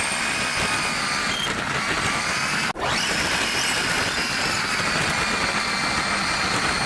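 A vehicle's motor running while riding along, a steady whine with a few high tones that slowly shift in pitch together over road noise, broken off briefly about two and a half seconds in.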